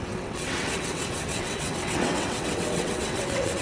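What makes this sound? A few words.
wire brush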